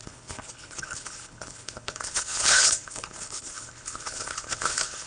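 A paper mailing envelope crinkling as it is handled and torn open, with one loud rip about two and a half seconds in.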